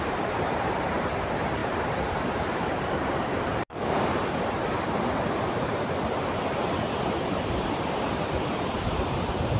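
Steady rushing of a tall waterfall, a 150-metre fall of river water, heard as a dense even hiss. It breaks off for a split second just under four seconds in.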